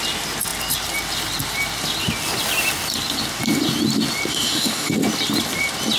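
Small metal clicks and handling knocks from the M1 carbine's hammer spring and plunger being compressed and worked into the trigger housing, busiest from about three and a half to five seconds in. Birds chirp faintly throughout.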